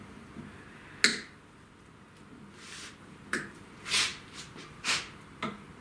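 Hands handling cables on a CNC router's gantry: a few sharp clicks and taps spaced irregularly over several seconds, with short soft hissing puffs in between.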